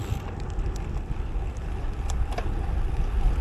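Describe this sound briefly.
Road bike freewheel ticking rapidly while coasting downhill, over a steady wind rumble on the microphone.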